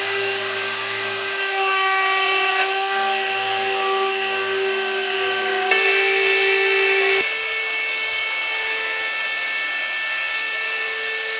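CNC router spindle running with a steady high whine as its straight bit mills a block of wooden pattern stock, with the hiss of the cut under it. The pitch shifts about five and a half seconds in, and it drops a little quieter about seven and a half seconds in.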